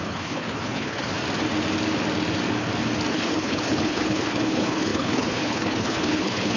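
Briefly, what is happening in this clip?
Several go-kart engines running together as karts lap the track, a continuous din whose engine notes rise and fall as the karts pass and accelerate.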